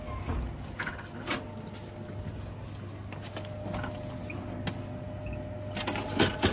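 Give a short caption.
Cake vending machine vending: a steady low hum with a faint motor whine that comes and goes, and a few sharp clacks from the delivery-port flap.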